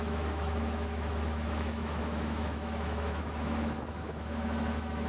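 Boat engine running steadily with a low, even hum while the boat is under way, with the wake churning and splashing behind the stern.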